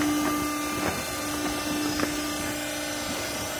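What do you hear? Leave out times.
Hydraulic power unit of a vertical used-clothing baler running with a steady hum.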